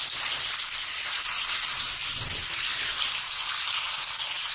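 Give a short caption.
Dough patties shallow-frying in hot oil in a frying pan: a steady, fine sizzle and crackle.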